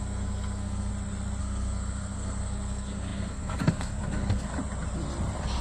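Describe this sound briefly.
Daihatsu Terios 4WD engine running low and steady as the car crawls slowly over rough ground.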